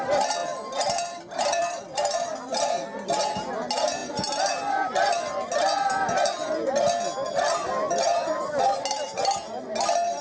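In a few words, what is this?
metal clinking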